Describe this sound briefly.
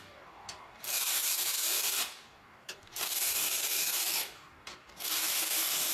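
Cordless electric ratchet running cylinder head bolts down into a Jeep 4.0 inline-six block ahead of torquing.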